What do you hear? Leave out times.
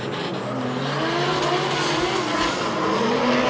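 Two drift cars, a Nissan Silvia chasing a Mercedes-Benz 200 D, sliding in tandem: engines revving with a wavering pitch over tyres screeching, growing slowly louder.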